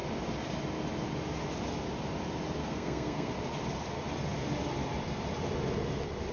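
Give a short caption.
Inside a Class 720 Aventra electric multiple unit running along the line: a steady rumble of wheels on rail and running noise.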